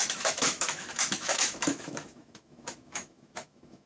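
Nerf Strongarm blaster being primed and fired over and over: a rapid run of hard plastic clicks and clacks from the priming slide and the revolving dart cylinder, thinning out to scattered clicks after about two seconds.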